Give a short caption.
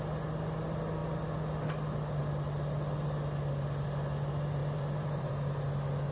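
Diesel engine of a Komatsu PC330 crawler excavator working under hydraulic load as it digs and swings, over a dump truck's idling engine.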